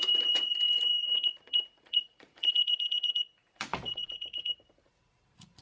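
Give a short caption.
Keys jangling and a door lock being worked.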